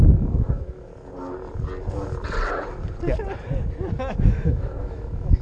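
Close-range combat lightsaber sparring: heavy low rumble and buffeting on the head-mounted camera's microphone from the fighter's movement, with a few sharp knocks and short gliding, voice-like sounds in the second half.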